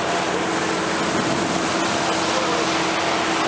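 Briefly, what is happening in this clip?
Boat under way: a steady motor hum over the constant rush of water churned up in its wake.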